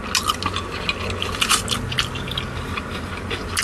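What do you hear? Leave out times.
A person chewing a mouthful of KFC Extra Crispy fried chicken.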